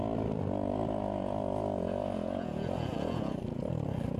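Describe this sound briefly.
Small motorcycle engine being ridden hard along a rough trail, its pitch rising and falling continuously as the rider works the throttle.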